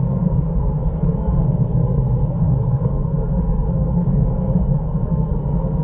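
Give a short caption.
Steady wind roar and tyre rumble from a fast downhill ride on asphalt, buffeting the action camera's microphone without letup.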